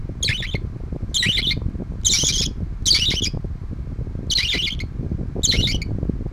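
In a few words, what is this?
budgerigar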